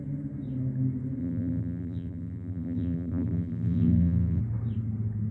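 An engine running steadily, its low drone growing louder about four seconds in, with a bird giving short high falling chirps about once a second.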